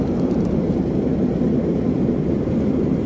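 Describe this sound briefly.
Jet airliner cabin noise in flight: the steady, deep rush of engines and airflow heard from a window seat.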